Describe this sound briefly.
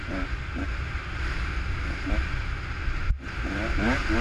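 A 150 cc dirt bike's engine under way on a trail, its pitch rising and falling with the throttle.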